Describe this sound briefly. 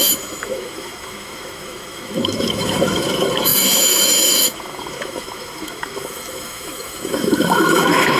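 Scuba diver breathing through a regulator underwater.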